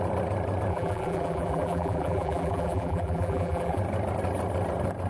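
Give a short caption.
Off-road motorcycle engines running, the dirt bike carrying the camera and a 50cc Vespa scooter just ahead.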